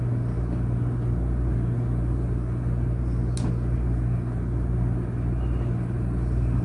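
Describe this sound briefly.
A steady low hum, even throughout.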